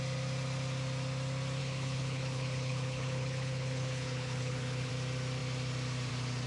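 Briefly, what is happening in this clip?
Sawmill head rig running under load as the carriage feeds a log through the saw: the engine and saw hum steadily.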